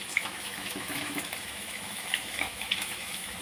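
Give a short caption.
Rengginang (glutinous rice crackers) deep-frying in hot oil in a wok: a steady sizzle with small crackles, and a few light ticks.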